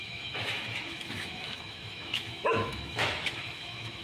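A dog barks, a short sharp bark about two and a half seconds in and a weaker one just after, over low steady street noise.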